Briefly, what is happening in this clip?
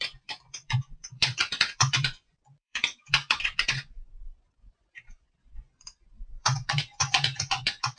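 Computer keyboard typing in quick bursts of keystrokes.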